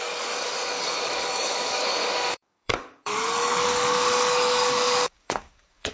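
Handheld cordless vacuum cleaner's 80 W motor running with a steady whine, in stretches that cut off abruptly. About three seconds in it starts again, its whine rising and then holding. A few sharp clicks come near the end.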